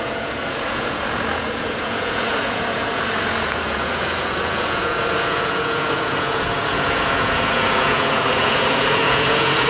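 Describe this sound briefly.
Giant-scale RC model SA-319 Alouette III helicopter in flight, its model turbine engine giving a steady high whine under the rotor noise.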